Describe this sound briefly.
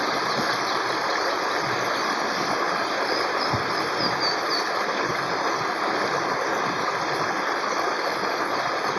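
Small waterfall pouring into a muddy brook, a steady splashing rush of water.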